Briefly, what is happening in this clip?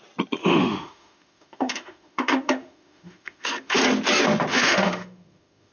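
Hand-tool and sheet-metal handling noise while screws are worked out of a gas furnace's inducer blower housing: scattered light clicks.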